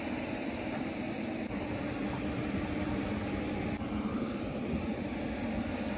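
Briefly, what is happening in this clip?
Tata Hitachi EX210LC crawler excavator's diesel engine running steadily as the machine works, a continuous drone with a steady held tone over it.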